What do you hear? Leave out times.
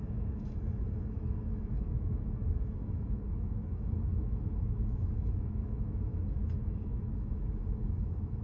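Steady low rumble of a car driving on the road, the engine and tyre noise heard from inside the cabin.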